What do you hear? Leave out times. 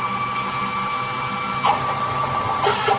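Stepper motors of a small homemade CNC router driving its axes on the new lead screws during a test run at 1800 mm/min.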